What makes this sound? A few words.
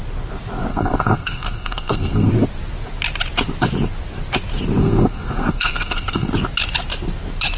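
animal vocalization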